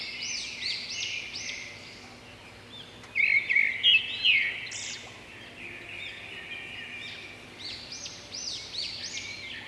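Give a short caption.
Birds chirping.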